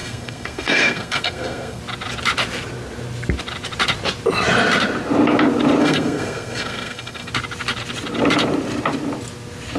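Metal parts clinking and rubbing as a gloved hand handles the drive shaft and linkage under an ATV, with a sharp click about half a second in.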